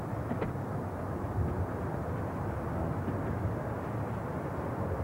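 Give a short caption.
Steady rumble of city traffic, with no single vehicle standing out.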